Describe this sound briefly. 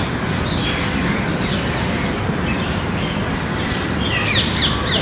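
Birds chirping in the background.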